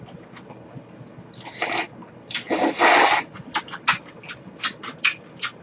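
A person slurping kongguksu noodles from the bowl in two hissing pulls, the second longer and louder, then chewing with a run of short wet mouth clicks and smacks.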